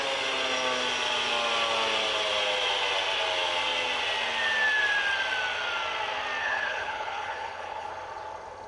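DeWalt 18V XR cordless 16-gauge angled finish nailer's motor and flywheel whirring, then winding down in a slowly falling whine with a wheezy hiss that fades out near the end. It is very noisy, like a person with severe asthma trying to breathe.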